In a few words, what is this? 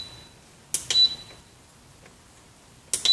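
RC transmitter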